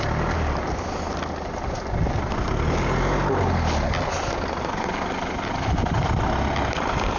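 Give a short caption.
Tata Safari 3.0 diesel SUV engine revving hard under load, its pitch rising and falling, as the tyres spin and scrabble for grip in loose dirt on a steep climb.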